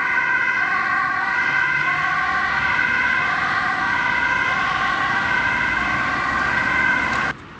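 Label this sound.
ambulance siren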